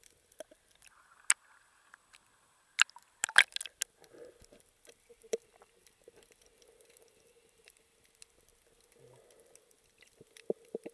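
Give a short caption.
Underwater sound heard through a submerged camera: scattered sharp clicks and ticks over a faint muffled murmur.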